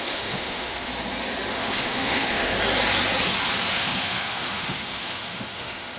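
A vehicle passes on a wet road: its tyre hiss and rumble swell to a peak about two and a half seconds in, then fade. Steady rain sounds underneath.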